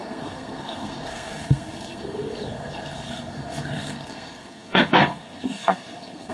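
Two sharp knocks in quick succession about four and a half seconds in, followed by two lighter taps, over faint bird chirps; a smaller single knock comes about one and a half seconds in.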